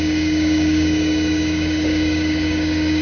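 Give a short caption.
A steady mechanical drone: a strong constant hum with fixed whining tones above it, holding level and pitch throughout.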